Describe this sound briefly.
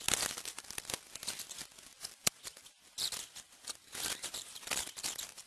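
Dense, irregular clicks, scrapes and rustles of hands handling an Acer Aspire One laptop's plastic casing and screen panel as it is worked on and put back together.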